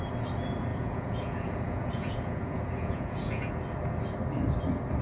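Insects trilling steadily at one high pitch, over a low outdoor rumble.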